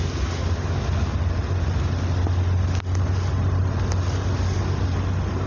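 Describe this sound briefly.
A vehicle being driven.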